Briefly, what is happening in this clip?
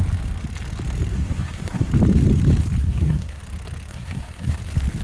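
Mountain bike riding over a rough trail.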